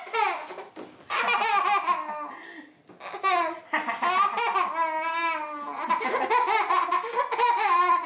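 A baby laughing hard in several loud bouts of squealing belly laughs, with short breaks between them, as his face and hands are wiped with a washcloth.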